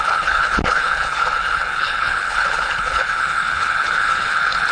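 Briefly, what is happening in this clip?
Riding a bicycle along a street with motor traffic: a steady whir of wheels and road.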